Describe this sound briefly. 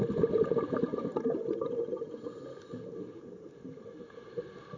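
A scuba diver breathing through a regulator underwater.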